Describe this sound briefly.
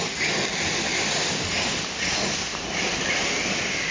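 XRAY 808e 1/8-scale brushless electric buggy on a 5S LiPo, driven hard on loose dirt: a motor and drivetrain whine that rises and falls with repeated bursts of throttle, over the hiss and crunch of the tyres on dirt and gravel.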